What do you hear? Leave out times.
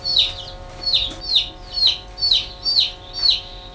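Chicks peeping continuously.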